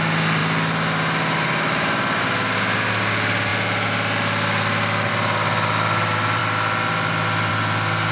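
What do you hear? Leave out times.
John Deere 2955 tractor's six-cylinder diesel engine running steadily as the tractor drives slowly.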